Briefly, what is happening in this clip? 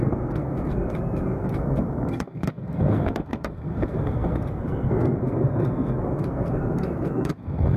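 Fireworks display.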